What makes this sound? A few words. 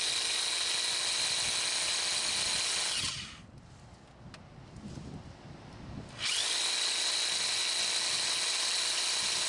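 hammer drill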